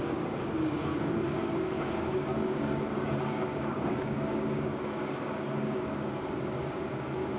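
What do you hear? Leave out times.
Long-reach tracked excavator's diesel engine running steadily under hydraulic load while it digs and loads spoil. A few sharp knocks of the bucket and spoil.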